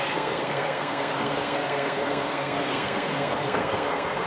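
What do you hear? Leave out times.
F/A-18 fighter jet engines running on a carrier flight deck: a steady whine over a rushing roar.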